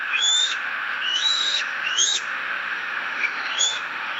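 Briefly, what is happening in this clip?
Bald eagle eaglet's high begging calls at feeding time.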